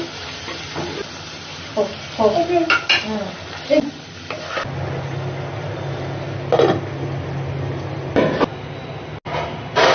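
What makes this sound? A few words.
frying food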